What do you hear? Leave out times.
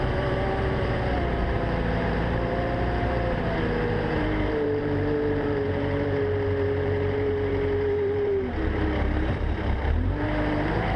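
Caterpillar 299D XHP two-speed compact track loader running under load, its engine and drive note rising and falling with the work.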